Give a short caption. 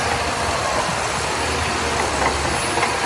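Shantui crawler bulldozer's diesel engine running steadily with a low hum and a broad hiss while the machine pushes sand with its blade.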